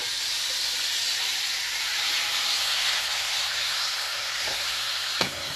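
Curry-marinated goat meat hitting hot oil with burnt curry powder in the pot: a loud frying sizzle that starts suddenly and holds steady as the meat begins to sear. A metal spoon knocks against the pot a couple of times near the end as the meat is moved around.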